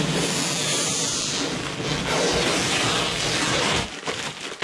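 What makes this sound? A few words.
belt sander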